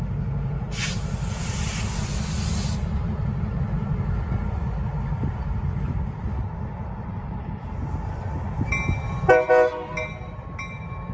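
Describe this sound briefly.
Diesel switcher locomotive and a train of boxcars rolling slowly past.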